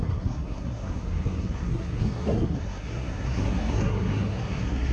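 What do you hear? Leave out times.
Road noise of a moving vehicle in traffic, with wind buffeting the microphone.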